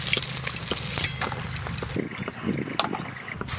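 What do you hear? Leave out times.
Chillies and whole spices being ground on a flat stone slab with a stone roller (sil-nora), a rough, rhythmic scraping of stone on stone.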